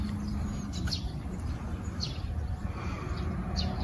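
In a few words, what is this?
bird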